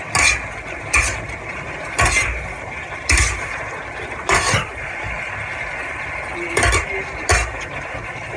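Metal spatula scraping and clanking against a metal wok while stir-frying long beans and pork, about eight strokes at uneven intervals over a steady hiss.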